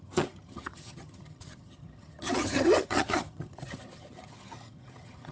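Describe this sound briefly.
Handling of a fabric-covered hard-shell zip case.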